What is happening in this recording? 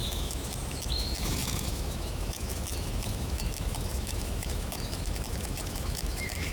Soundscapes > Nature
Geese Munching Grass (Bedgebury Forest)
📍 Bedgebury Pinetum & Forest, England 15.05.2025 12.51pm Recorded using a pair of DPA 4060s on Zoom F6